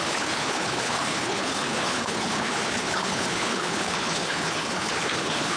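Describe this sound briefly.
Thin sheets of water spilling down the stone steps of an outdoor cascade fountain: a steady splashing rush with scattered drip ticks.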